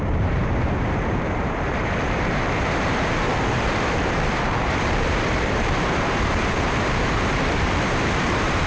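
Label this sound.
RC plane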